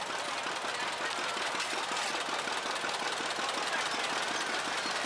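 Antique John Deere two-cylinder tractor engine running as the tractor drives slowly past, its exhaust beating in a rapid, even knock.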